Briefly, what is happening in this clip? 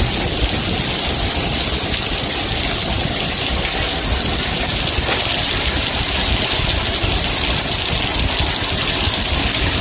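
Heavy rain falling in a steady hiss, with runoff streaming and dripping off the edge of a roof overhang.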